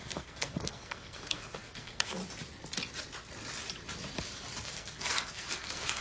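Eating sounds at the table: scattered sharp clicks, crinkling and crunching as blue crab shells are cracked and picked apart, busiest in the second half.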